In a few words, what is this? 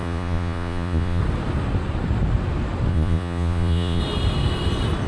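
road traffic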